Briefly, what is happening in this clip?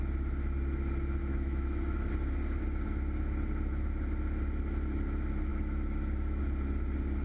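Single-engine Cessna's piston engine and propeller droning steadily in cruise flight.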